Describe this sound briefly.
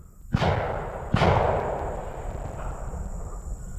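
Four shotgun shots in two pairs.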